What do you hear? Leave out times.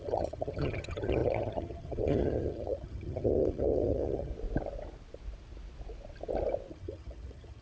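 Muffled underwater water noise picked up inside a camera housing: irregular swishing and gurgling surges with low rumbling knocks.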